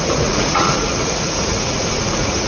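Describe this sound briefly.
Steady machine noise of an insert-molding cell with a pneumatic robot.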